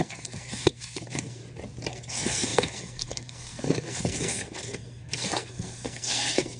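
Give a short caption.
A cardboard shipping carton being opened and unpacked by hand: flaps bending and scraping, and packing material rustling and crinkling, with scattered knocks and clicks.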